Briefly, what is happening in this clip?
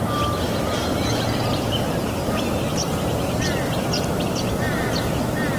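Wetland bird calls: many short chirps and calls from several birds over a steady low rumble.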